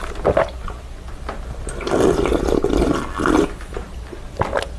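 Slurping spicy seafood jjamppong broth straight from the rim of a glass baking dish, with the liquid sloshing. There is a longer, fuller drawn sip a couple of seconds in.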